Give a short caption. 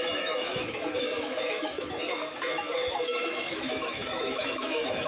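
Many bells on a moving flock of sheep, ringing and clanking together continuously.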